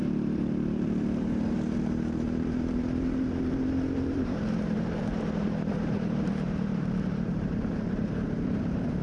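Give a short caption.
Briggs & Stratton LO206 single-cylinder four-stroke kart engine at racing speed, heard on board.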